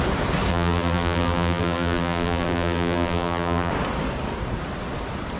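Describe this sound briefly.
Mountain stream water rushing in a steady wash.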